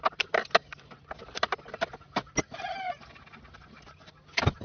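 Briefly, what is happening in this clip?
Hens clucking over and over, mixed with sharp metallic clicks and clanks of hand tools on the battery terminals and bolts under a car's hood.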